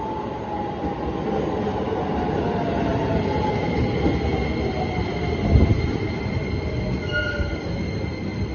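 Keisei 3000 series electric commuter train pulling into a station and braking. Its motor whine falls in pitch as it slows, over wheel and rail rumble. A high steady squeal joins about three seconds in, and there is a single thump about five seconds in.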